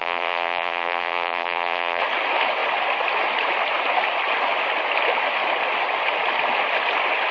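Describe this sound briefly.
Shallow stream running over rocks, with water spilling over a boulder into a pool: a steady, even rush of water.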